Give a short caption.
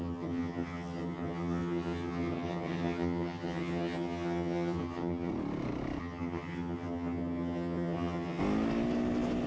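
2020 Yamaha YZ450F dirt bike's single-cylinder four-stroke engine running under way.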